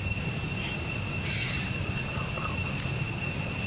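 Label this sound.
insect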